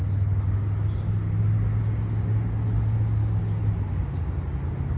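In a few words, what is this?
car engine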